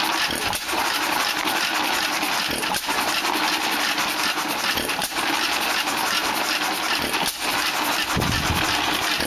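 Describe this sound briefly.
Early-1900s 1¼ hp Monitor hit-and-miss engine running while it drives a belt-driven ice cream freezer, with a steady fast mechanical clatter throughout.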